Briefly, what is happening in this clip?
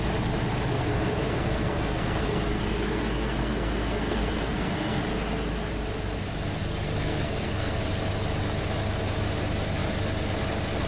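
Steady machinery noise from a drilling-mud solids-separation unit running, with engine hum and vibrating shaker screens throwing off wet cuttings.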